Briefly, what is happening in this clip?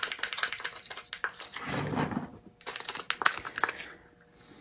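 Paint being stirred with a stick in a small plastic cup, thinned with water.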